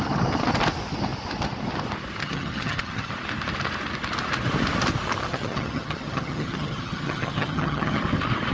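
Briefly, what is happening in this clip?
Motorcycle running along a road at a steady pace, its engine mixed with wind and road noise.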